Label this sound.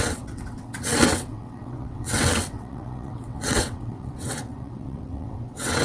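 noodle slurping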